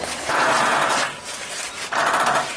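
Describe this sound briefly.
Hand tools working on the steel undercarriage of a railway car. Two short scrapes come first.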